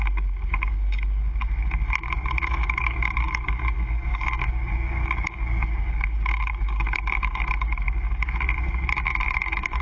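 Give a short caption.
ATV engine running as the quad rides along a bumpy dirt trail, picked up by a camera mounted on the machine, with a heavy low rumble and scattered knocks and rattles over the bumps.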